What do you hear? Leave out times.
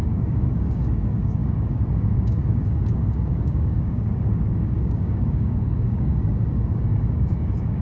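Steady low rumble of a Boeing 737 MAX 8's engines and airflow heard from inside the passenger cabin during the approach with flaps extended, with faint steady tones above the rumble.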